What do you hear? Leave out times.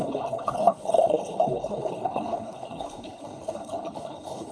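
Underwater sound of a scuba diver breathing through a regulator.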